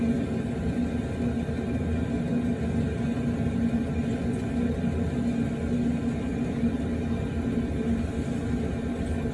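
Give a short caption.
A steady low hum with a faint whir, the even drone of some machine running, unchanging throughout.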